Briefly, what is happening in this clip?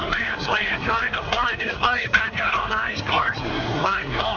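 Engines of several mini stock race cars revving, their pitch rising and falling over and over as the cars accelerate, lift and pass.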